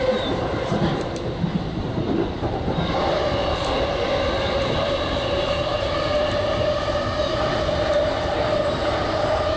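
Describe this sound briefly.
JR Chuo Line electric train under way: its inverter and traction motors give a whine of several tones that rises steadily in pitch as the train gathers speed, over the rumble of wheels on rail.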